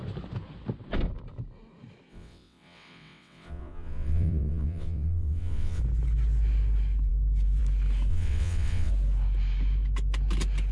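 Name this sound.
car engine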